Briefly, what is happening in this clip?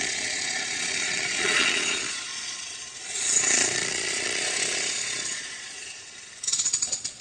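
Roadworks heard from inside a car: a hand-held jackhammer rattling in spells.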